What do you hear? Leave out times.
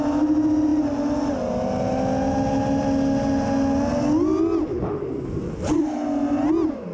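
5-inch FPV quadcopter's T-motor Velox 2207.5 2550kv brushless motors spinning Gemfan Hurricane 5143 props, whining loudly on board with the pitch swooping up and down again and again as the throttle is worked in flight.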